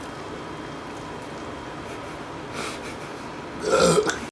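A man's long, croaking burp near the end, with faint room noise before it: carbonation from gulping cola coming straight back up. It cuts off suddenly.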